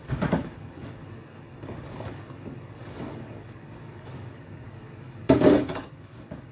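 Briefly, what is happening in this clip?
Chef's knife cutting beetroot stems on a plastic cutting board: irregular sharp knocks of the blade on the board.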